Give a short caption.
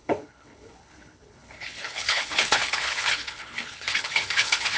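Hand-held coil whisk stirring thin crepe batter in a plastic bowl.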